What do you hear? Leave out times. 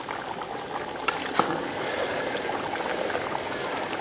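Rice pulao boiling in a large aluminium pot, a steady bubbling with fine crackle.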